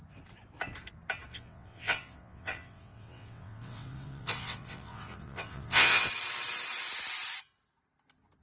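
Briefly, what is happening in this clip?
Cordless electric ratchet spinning out the 17 mm brake caliper bracket bolts in two short steady runs.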